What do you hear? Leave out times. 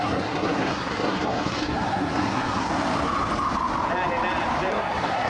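A pack of Ford Crown Victoria stock cars with V8 engines racing on a dirt oval, engines running hard with pitch sweeping up and down as cars pass and lift for the turns.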